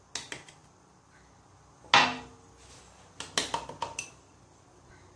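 Oil and then sugar poured from drinking glasses into a plastic mixing bowl, with a few light knocks and clinks of glassware; the loudest sound comes about two seconds in, and a short run of clicks with a brief ring follows about a second later.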